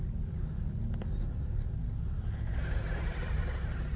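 Axial Capra RC rock crawler with a sensored brushless motor, climbing slickrock: a low rumble with the drivetrain whirring, a small click about a second in, and the whir growing louder in the last second or so.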